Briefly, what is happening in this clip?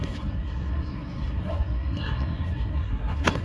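Tennis balls struck by racquets and bouncing on a hard court during doubles play.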